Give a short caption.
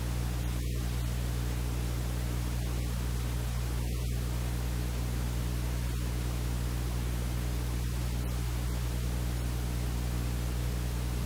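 Steady static hiss with a low electrical hum underneath, unchanging throughout; no kitchen sounds stand out.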